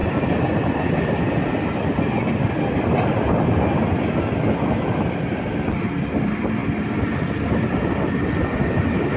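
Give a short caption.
JCB 3DX backhoe loader's diesel engine running steadily.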